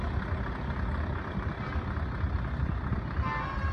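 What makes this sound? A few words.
air horn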